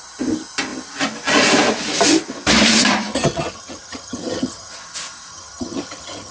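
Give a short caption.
Making flatbread by hand: a long thin wooden rolling pin rolling and knocking on a floured wooden board, with dough and flour rubbing and rustling. Scattered sharp knocks.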